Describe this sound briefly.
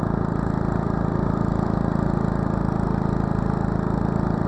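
Walk-behind snowblower's engine running steadily under load as its auger and impeller throw snow.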